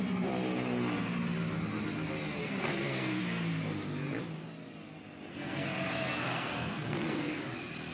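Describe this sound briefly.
Off-road motorbike engines revving, the pitch climbing and falling again and again as the bikes are ridden past on the back wheel, with more than one engine heard at once.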